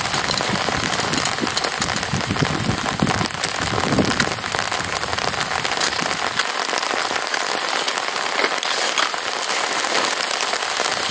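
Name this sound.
rain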